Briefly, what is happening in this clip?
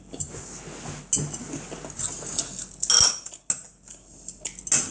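Metal chopsticks clicking against a ceramic bowl and dish, with close-up chewing of breaded pork cutlet (tonkatsu) and rice that crunches at times.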